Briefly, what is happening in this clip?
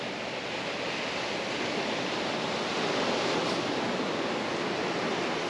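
Ocean surf breaking and washing up the beach.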